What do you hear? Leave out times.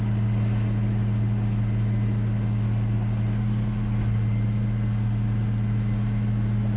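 Tractor diesel engine, an International Harvester 1256, running steadily at working speed, heard from inside the cab.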